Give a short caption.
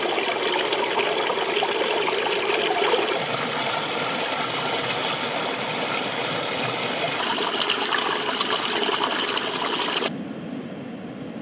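A small stream spilling over rocks into a pool: a steady, loud splashing trickle.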